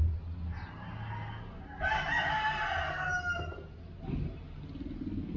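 A long animal call about two seconds in, lasting about a second and a half and dropping slightly in pitch at the end, over a steady low rumble. A brief thump comes just after the start.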